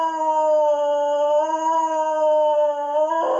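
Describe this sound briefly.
A dog howling.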